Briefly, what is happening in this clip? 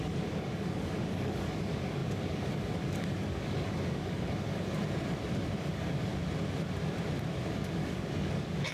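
Steady cabin noise of a jet airliner on descent, heard from a window seat beside the underwing turbofan engine: engine and rushing airflow blending into an even, dense low rumble that does not change.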